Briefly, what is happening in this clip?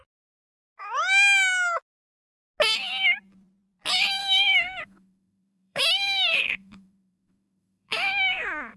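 Tabby cat meowing over and over: about fourteen loud meows, some short and others long and wavering, with brief pauses between them.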